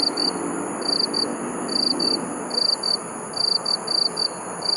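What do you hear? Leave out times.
Night insects calling.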